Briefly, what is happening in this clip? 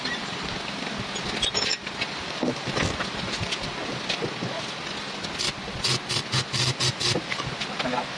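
Scattered metallic clicks and knocks from handling a sidecar wheel on its new hub.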